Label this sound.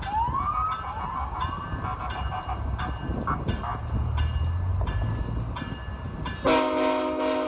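locomotive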